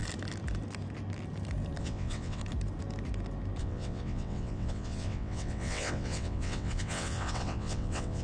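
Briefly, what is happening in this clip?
Foil trading-card pack wrapper crinkling as it is handled.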